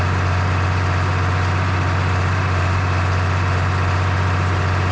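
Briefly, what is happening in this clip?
Farm tractor engine running steadily while driving across the field.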